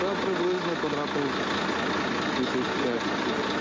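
Steady engine noise from fire engines running at a fire scene, with a person's voice talking over it.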